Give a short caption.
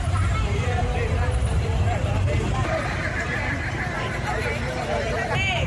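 Street crowd ambience: many people's voices chattering over a steady low rumble of traffic.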